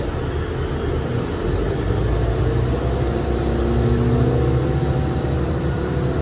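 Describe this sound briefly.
Cabin sound of a 2007 New Flyer D35LFR transit bus under way.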